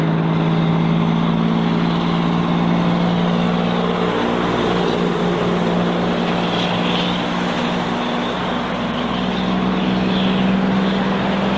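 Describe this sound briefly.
Heavy diesel truck engines working on a steep, winding road.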